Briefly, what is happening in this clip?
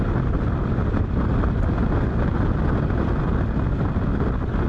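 Bass boat running at speed under outboard power: a steady, loud rush of wind on the microphone mixed with the outboard motor and water rushing past the hull.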